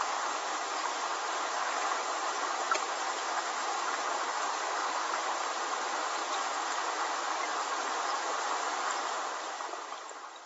still waters and the odd waterboatman?